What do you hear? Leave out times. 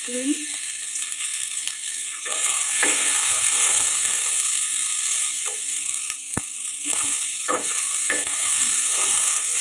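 Cut flat beans and green banana pieces hitting hot oil in a kadai.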